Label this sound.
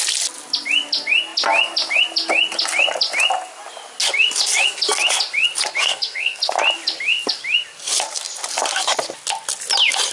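bird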